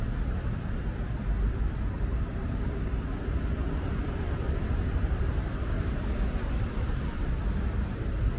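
City street traffic: a steady wash of cars and buses running on the road beside the pavement, with a low rumble.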